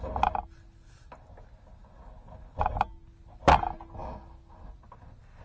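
Steel wind wire being wound into the retaining groove of a hydraulic cylinder's head gland, with metal scraping and clinking in three bursts as the head end is turned with a bar. The loudest is a sharp clank about three and a half seconds in, followed by a short metallic ring.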